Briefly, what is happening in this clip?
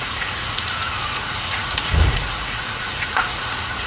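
Burning wood or charcoal fire crackling: a steady hiss broken by sharp pops at irregular moments.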